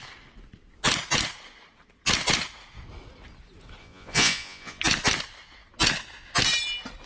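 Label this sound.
gunshot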